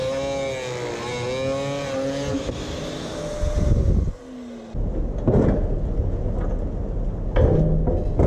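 Angle grinder running inside a steel pipe, its pitch wavering up and down with the load, cutting off about four seconds in. After that come scattered knocks and clunks of heavy metal being handled as a benchtop drill press is set on a welded steel stand, with a sharp click near the end.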